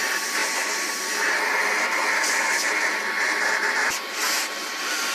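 Vacuum cleaner running with a crevice nozzle held over a laptop's heatsink fins, sucking out the dust and fur that block its air exit while a brush loosens it. A loud, steady hiss with a faint whine.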